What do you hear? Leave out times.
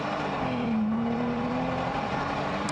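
Mercedes-Benz SLK 32 AMG's supercharged 3.2-litre M112 V6 at full-throttle acceleration, heard from inside the cabin.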